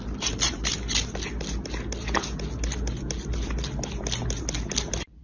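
A rapid, irregular series of sharp clicks and snaps over a low hum, stopping abruptly about five seconds in.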